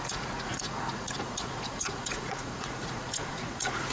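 Computer mouse clicking: about ten short, sharp clicks at irregular intervals as points of a spline curve are placed one after another in CAD software.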